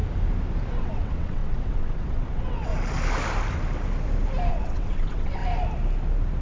wavelets on a landing ramp ... lavalier mics clipped to baseball cap ... background noise ... traffic ... boats ... rain ... bird call from oystercatcher ... lesser black-backed gull ... herring gull ... golden plover ... redshank ...